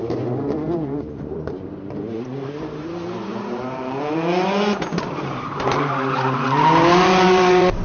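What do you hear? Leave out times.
Rally car engine revving hard under acceleration.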